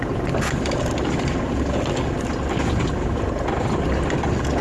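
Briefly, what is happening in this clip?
Mitsubishi Pajero Mk2's engine running at low speed, heard from inside the cab, with scattered clicks and knocks as the vehicle jolts down a rocky dirt track.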